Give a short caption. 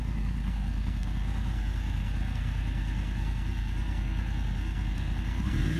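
2012 Yamaha R1's crossplane inline-four engine idling through a GYTR aftermarket exhaust.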